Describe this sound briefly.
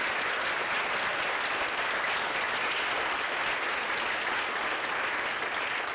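Audience applauding.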